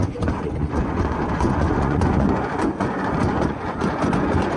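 Bobsled (alpine coaster) sled running down its track: a steady rushing rumble with rapid rattling clicks, picking up about one and a half seconds in as the sled gathers speed.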